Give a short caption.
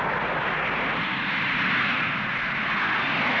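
Loud, steady jet roar of two Hawker Siddeley Harriers' Rolls-Royce Pegasus vectored-thrust engines as the aircraft lift off vertically and hover low.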